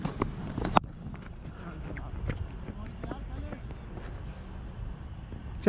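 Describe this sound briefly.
Steady low rumble of open air on a helmet camera's microphone.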